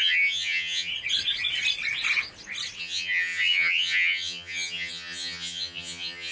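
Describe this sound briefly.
Red-whiskered bulbul nestlings begging at the nest as the parents feed them.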